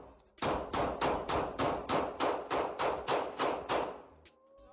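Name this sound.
pistol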